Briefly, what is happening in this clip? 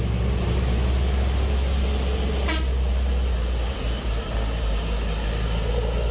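Heavy truck engines running under load on a steep hairpin climb, a loud low drone.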